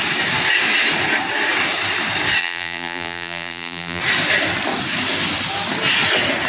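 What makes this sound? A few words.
sizzling pan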